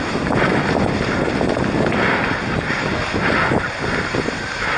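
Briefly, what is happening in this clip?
Electric mountain bike riding a forest trail over dry leaves and twigs: a steady rolling, rustling noise full of small knocks and rattles from the bike.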